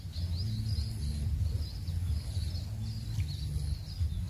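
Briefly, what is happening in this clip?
Outdoor ambience: a steady, uneven low rumble of wind on the microphone, with continuous high chirping in the background.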